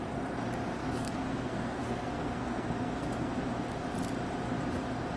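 Steady hum of a restaurant kitchen's ventilation fan, with a few faint, short scrapes of a chef's knife slicing through a cooked duck breast on a cutting board.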